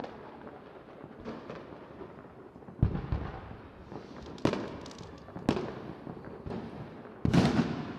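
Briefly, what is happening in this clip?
New Year's Eve fireworks and firecrackers going off all around.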